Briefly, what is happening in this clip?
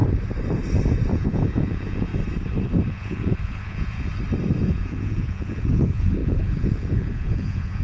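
John Deere 8300 tractor's six-cylinder diesel engine running under load at a distance as it pulls a four-furrow plough, a low drone mixed with gusty wind buffeting the microphone, the loudness rising and falling.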